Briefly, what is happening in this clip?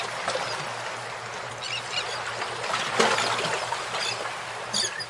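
A herd of white goats on the move over sandy ground: a steady shuffle of many hooves.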